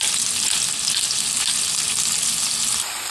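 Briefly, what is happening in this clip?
Food frying in a pan.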